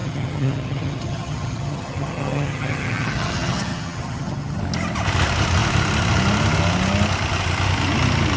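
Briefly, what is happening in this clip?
Motorcycle engines idling close by with a steady low hum, while other bikes rev up and pull away in short rising and falling revs now and then.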